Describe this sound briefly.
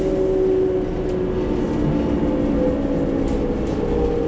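Inside a 2004 New Flyer D40LF diesel transit bus under way: the Cummins ISL engine and ZF Ecomat automatic transmission running with a whine whose pitch drifts up and down as the bus changes speed.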